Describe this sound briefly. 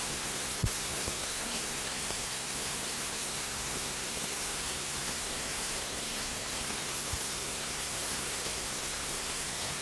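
Steady hiss of a blank old film soundtrack, broken by a few sharp pops.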